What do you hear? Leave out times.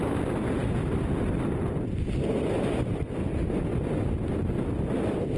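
Strong wind buffeting the camera's microphone during a mountain white-out.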